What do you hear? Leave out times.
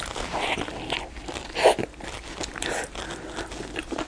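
A person eating with chopsticks: chewing and biting mouth sounds, with irregular sharp clicks of chopsticks against ceramic bowls.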